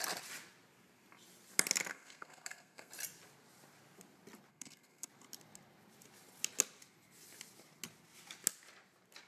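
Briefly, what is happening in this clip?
Small metal clicks and scrapes of a precision screwdriver and tools being handled and worked against the steel heat-sink plate and screws of a laptop video card.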